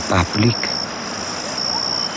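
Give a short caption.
A man speaking in his own language in several stretches, with an insect chirping steadily behind him.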